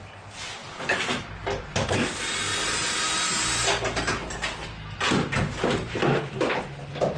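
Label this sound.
cordless drill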